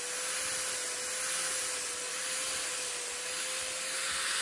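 Angle grinder running a homemade sanding disc of sandpaper on a compact disc, sanding the edge of a wooden board: a steady motor whine with the hiss of abrasive on wood.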